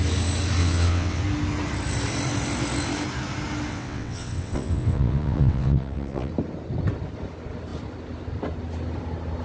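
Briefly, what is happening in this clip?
Steady low drone of a heavy construction-machinery engine running, with scattered sharp knocks and clanks.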